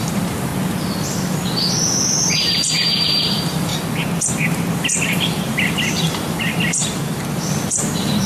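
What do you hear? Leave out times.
High-pitched chirping.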